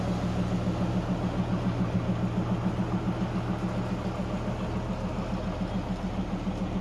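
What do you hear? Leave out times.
Narrow-gauge Darjeeling Himalayan Railway diesel locomotive engine running with a steady low throb.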